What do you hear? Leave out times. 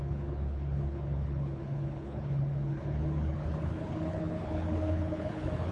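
Diesel subway work locomotive running loud and steady as it passes, a heavy engine drone over the train's rumble.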